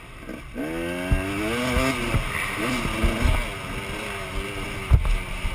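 Dirt bike engine revving hard, its pitch climbing about a second in and then rising and falling with the throttle. There is a sharp thud near the end.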